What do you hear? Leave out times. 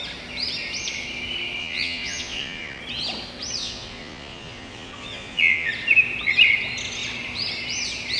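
Birds chirping.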